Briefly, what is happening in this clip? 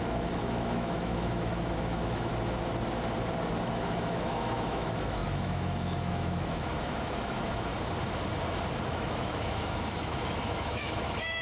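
Cabin noise of a single-engine Cessna: a steady engine and propeller drone with rushing air through the final approach and landing.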